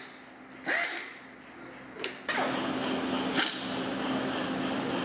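Air-powered screwdriver driving screws into a motorcycle engine's aluminium case in two short runs, one at the start and one about half a second in, each winding up and down in pitch. From about two seconds in, a steady hiss with a constant low hum takes over.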